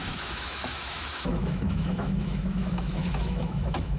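Fish fillets sizzling in a frying pan for about a second and a half, then cut off abruptly by a steady low hum and rumble with a few clicks and knocks.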